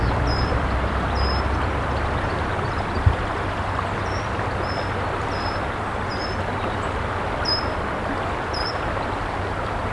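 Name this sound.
stream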